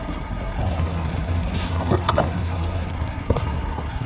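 A car running with a low steady hum that comes up about a second in and fades near the end, with a few faint clicks.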